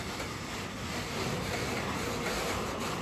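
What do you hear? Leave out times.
Container wagons of a freight train rolling past, wheels clicking over the rail joints in a continuous clatter.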